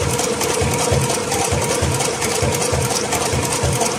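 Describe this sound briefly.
HighTex 204-370PRO heavy-thread decorative-stitch sewing machine. A few light knocks come first.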